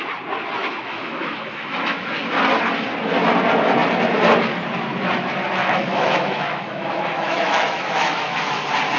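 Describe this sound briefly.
Jet aircraft flying overhead.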